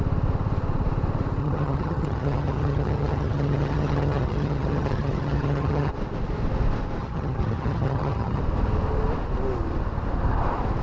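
BSA Gold Star 650 motorcycle's single-cylinder engine running steadily at a road cruise, with the rush of riding noise over it.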